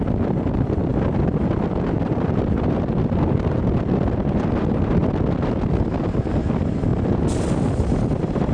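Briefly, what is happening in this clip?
Wind rushing over the microphone of a camera held out of a moving train's window, with the coach's running noise beneath. A steady rush with a few short high hisses.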